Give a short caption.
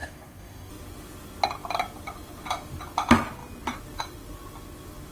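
Ceramic bowls and a wooden spoon being handled.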